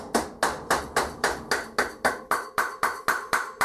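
Front axle of a 2001 KTM 250 being tapped through the fork leg and wheel hub with a hammer: a steady run of sharp knocks with a short ring, about four a second.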